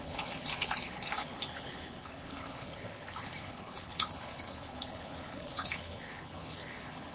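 Water wrung out of grated ash gourd in a cloth bundle, dripping and trickling into an aluminium pot in irregular drops and small splashes.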